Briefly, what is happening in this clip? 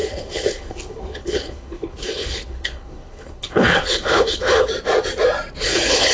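Instant cup ramen noodles being slurped from the cup with chopsticks in a run of quick, hissing slurps, with breaths in between as the noodles are eaten at speed.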